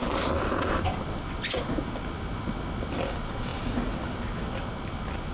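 A person slurping a strand of instant noodles from a cup, about a second long near the start, followed by a single sharp click.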